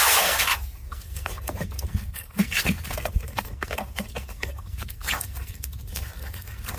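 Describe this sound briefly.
A small hand rake scraping and splashing in shallow floodwater as leaves and debris are pulled from a blocked curb drain opening.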